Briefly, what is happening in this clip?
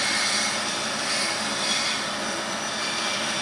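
Laguna bandsaw running and cutting through a wooden workpiece along a curve, a steady machine noise with a higher cutting tone that comes and goes as the wood is fed.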